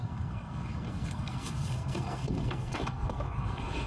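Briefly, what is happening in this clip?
Fishing rod and spinning reel handled in an aluminium boat.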